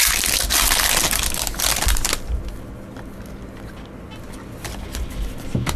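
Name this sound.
card pack wrapper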